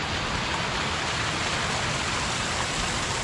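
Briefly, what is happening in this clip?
Ocean surf washing on the beach with wind on the microphone.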